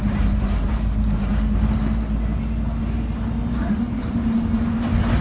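Double-decker bus running, heard from inside the cabin: a steady engine and drivetrain rumble with a held droning tone that steps up slightly in pitch about three and a half seconds in.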